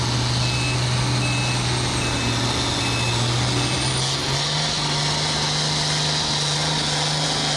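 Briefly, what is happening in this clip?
John Deere 6030 pulling tractor's turbocharged diesel running wide open under load as it drags the sled.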